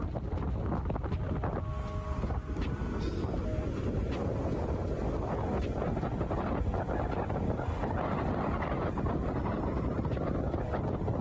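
Wind buffeting the microphone from a moving car: a loud, steady low rumble.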